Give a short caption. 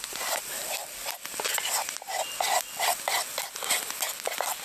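Small campfire crackling with irregular sharp pops and snaps, under the hiss of pancake batter being poured into an oiled frying pan set over the flames.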